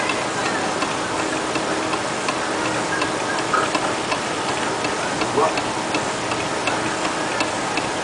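Steady, evenly spaced ticking, like a clock, over a quiet background hiss.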